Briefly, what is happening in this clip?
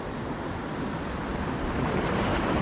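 Sea surf washing and breaking over the boulders of a rock jetty, rising and falling in surges, with wind on the microphone.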